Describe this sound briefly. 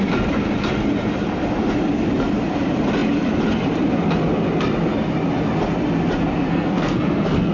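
British Rail Mark 1 passenger coaches rolling past at low speed: a steady rumble of wheels on rail.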